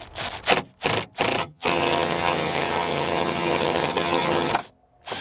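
Cordless drill with a Phillips bit driving a machine screw into a pilot hole in the hood's sheet metal: a few short trigger bursts, then a steady run of about three seconds that stops suddenly, and a brief blip near the end.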